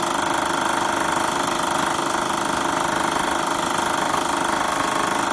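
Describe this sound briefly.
Super 8 film projector running steadily with the film shown silent: a constant mechanical running noise with several steady tones.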